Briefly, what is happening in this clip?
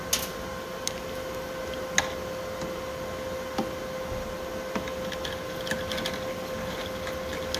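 Screwdriver working the small screws that hold the ink pump to its drive unit.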